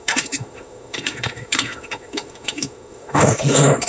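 Computer keyboard typing: a run of faint keystroke clicks as a short phrase is typed, with a louder, denser stretch just before the end.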